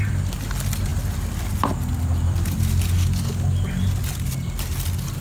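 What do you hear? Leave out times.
Bonsai branches being handled by hand.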